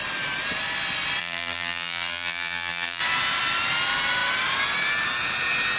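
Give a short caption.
Cordless drill turning a 5 mm thread tap to cut threads in a hole in the arm of a Bernina 217 industrial sewing machine.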